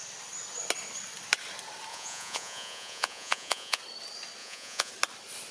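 About eight sharp, irregular clicks or snaps, three of them in quick succession around the middle, over a faint outdoor background with thin high whistled tones.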